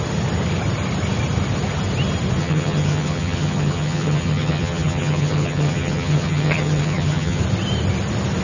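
Insects droning steadily in one unbroken high-pitched tone, over a faint low rumble.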